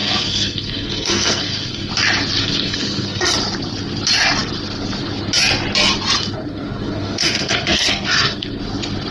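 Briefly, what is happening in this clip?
A metal spoon knocking and scraping against a bowl and an iron karahi as green masala paste goes in spoonful by spoonful, with a steady sizzle of chicken frying in oil underneath.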